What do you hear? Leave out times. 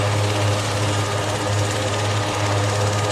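Aerospatiale AS332L1 Super Puma helicopter running on the ground with its rotors turning. Its twin turboshafts give a steady whine over a constant low rotor hum.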